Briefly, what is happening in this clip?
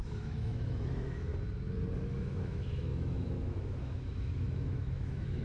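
Royal Enfield Interceptor 650 parallel-twin engine running under way alongside other motorcycles, its pitch slowly rising as it accelerates.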